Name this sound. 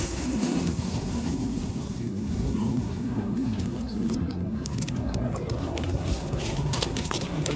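painter's tape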